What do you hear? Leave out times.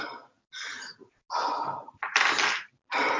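A person breathing hard in quick, heavy exhales, about five in a row, panting from the effort of a cardio interval.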